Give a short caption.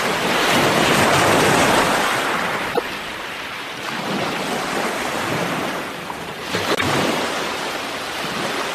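Shallow surf washing over wet sand at the water's edge: a steady hiss of water that swells and eases, with two faint clicks.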